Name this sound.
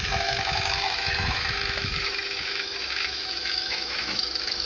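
machinery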